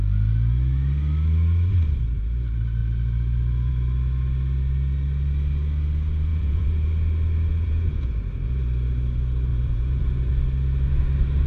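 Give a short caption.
Suzuki GSF1250S Bandit's inline-four engine idling steadily.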